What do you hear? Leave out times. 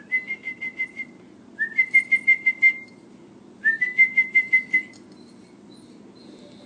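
Indian ringneck parakeet giving four runs of rapid, high chirps.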